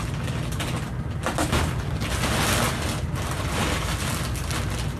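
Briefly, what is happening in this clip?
Plastic wrapping and cardboard rustling as packed items are handled and pulled from a large shipping box, with a few sharp clicks and knocks.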